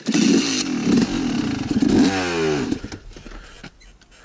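Yamaha YZ250 two-stroke dirt bike engine revving hard as it pulls away, the pitch climbing about halfway through, then fading as the bike rides off.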